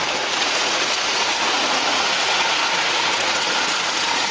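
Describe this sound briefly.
Lionel three-rail model trains running on the layout: a steady rushing noise of metal wheels on track and electric motors, with a faint steady whine, unbroken throughout.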